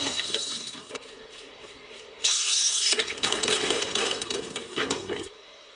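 Twin-shaft shredder's steel cutter blades turning and chewing leftover metal scraps, a rapid metallic clinking and clattering with a sudden loud grinding burst about two seconds in. The noise cuts off abruptly about five seconds in, leaving a faint room hum.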